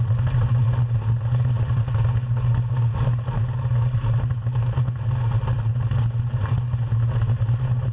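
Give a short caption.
Steady low drone of a DN ice yacht's steel runners sliding fast over the ice, carried through the hull, with a hiss of air over it.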